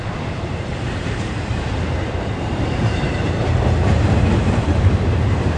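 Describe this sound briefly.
Norfolk Southern intermodal freight train's trailer-carrying flatcars rolling past.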